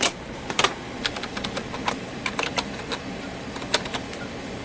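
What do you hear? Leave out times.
Typing on a desktop computer keyboard.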